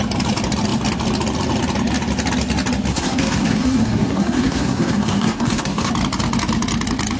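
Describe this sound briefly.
Classic muscle car's engine idling loudly.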